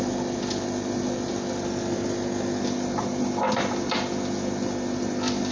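Steady mechanical hum of an aquarium pump, with a handful of light clicks and knocks, twice in quick succession midway, as stones and the net are moved about in the tank.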